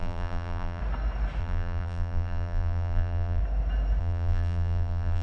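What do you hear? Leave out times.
A passenger train of office cars rolling slowly past behind a diesel locomotive: a steady rumble of wheels on rail and engine noise, with faint high-pitched tones over it.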